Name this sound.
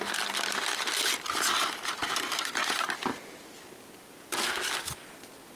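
paper packaging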